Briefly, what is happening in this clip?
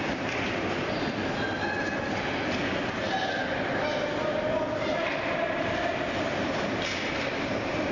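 Ice hockey game sound in an echoing indoor rink: skates scraping the ice and a few sharp stick or puck clacks over a steady rumble, with scattered voices.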